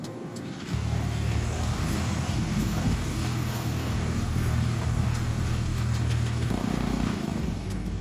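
An engine running steadily, starting abruptly about half a second in with a low hum and a broad rush of noise over it; its tone shifts about two-thirds of the way through.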